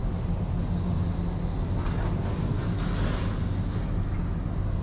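Vehicle engine idling steadily, with a swell of hissing noise from about two to three and a half seconds in.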